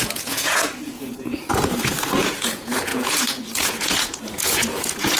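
Cardboard hobby box and wrapped trading-card packs being handled: a run of short crinkles and rustles as the box's insert is lifted out and the stack of packs is pulled from the box.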